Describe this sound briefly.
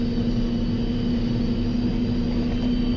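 Heavy farm machine's engine running steadily, heard from inside its cab: a constant hum over a low rumble.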